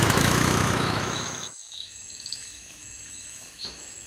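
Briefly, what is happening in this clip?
A motor scooter's small engine idling steadily.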